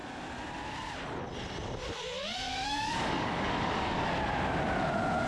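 iFlight Nazgul 5 FPV quadcopter's motors and propellers whining over a rush of air. The pitch dips about one and a half seconds in, then climbs sharply as the throttle is punched and holds high and steady, growing louder.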